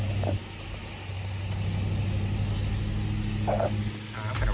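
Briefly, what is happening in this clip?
Box Chevy Caprice engine being started: a few short cranking sounds.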